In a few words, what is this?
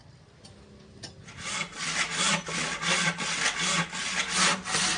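hand saw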